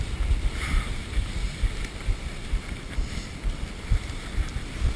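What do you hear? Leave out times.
Skis sliding over snow behind two Alaskan huskies while skijoring, in irregular swishes. Under them runs a steady low rumble of wind on the chest-mounted camera's microphone.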